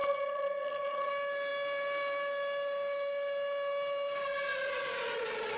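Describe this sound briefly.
Civil defense siren sounding a single tone with overtones.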